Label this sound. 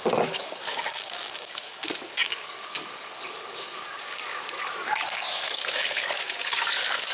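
pouring water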